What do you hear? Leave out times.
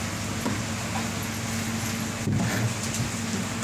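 Scattered knocks and clicks of hands handling a semi-automatic top-loading washing machine's plastic parts and hose.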